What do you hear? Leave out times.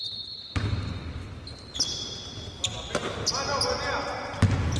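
Basketball bouncing on a hardwood court in a large, mostly empty hall, with players' voices.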